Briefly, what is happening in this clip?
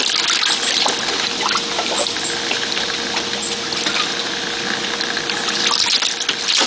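A dog pawing and splashing at shallow water in a plastic kiddie pool: water trickling and lapping, broken by short bursts of splashing.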